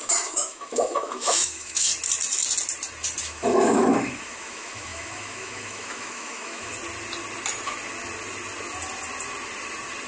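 A metal ladle clinking and scraping against an aluminium pan of thick sauce for the first few seconds, with a short louder rush about four seconds in. The sound then settles into a steady low hiss.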